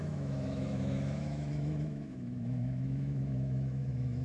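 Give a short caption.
Engines of a Jeep and a side-by-side UTV running in thick mud, revving up and down over and over.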